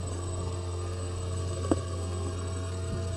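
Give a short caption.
Steady low hum with faint thin tones above it that drift slowly upward in pitch, and a few faint isolated clicks.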